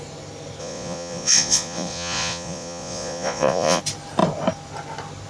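Light clicks and knocks of multimeter test probes and tools being handled on a TV circuit board: a pair of sharp clicks about one and a half seconds in, a cluster of knocks around four to five seconds, and one more click near the end, over a steady low hum.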